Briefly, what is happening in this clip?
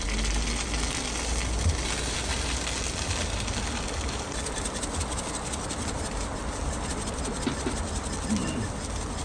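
Flat-top griddle sizzling under a row of Korean street toast (egg-and-cabbage patties on bread), a steady hiss with scattered light clicks and knocks.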